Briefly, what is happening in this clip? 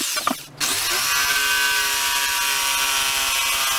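Corded jigsaw cutting a pine board along a curve, its motor running in several long stretches with brief stops, the pitch dipping and climbing back each time it starts again.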